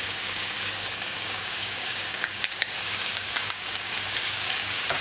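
Chopped cabbage and onion sizzling steadily in oil in a large frying pan, with a steady low hum under it. A few light clicks come from a metal spoon against a small bowl as red pepper is spooned in.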